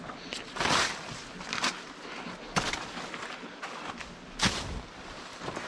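Footsteps on dry leaf litter and twigs, with leaves and stems brushing, in irregular short noisy bursts about once a second.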